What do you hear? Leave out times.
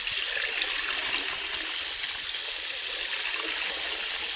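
Steady, crackling hiss of moving water picked up underwater, with no whale calls standing out.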